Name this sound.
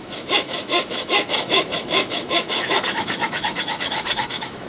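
hacksaw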